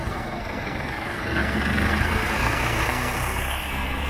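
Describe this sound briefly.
A motor vehicle's engine running close by.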